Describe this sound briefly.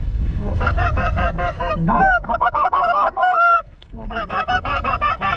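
Canada goose calling.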